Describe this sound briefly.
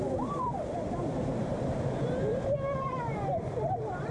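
A steady rushing noise like running water.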